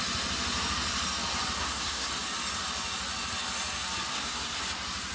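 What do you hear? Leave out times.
Sawmill band saw running steadily, its blade cutting albasia wood into rafters over the steady hum of the machine's drive.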